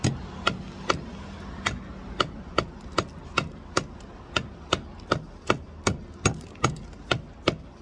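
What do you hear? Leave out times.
Mason's brick hammer chipping a hollow concrete block.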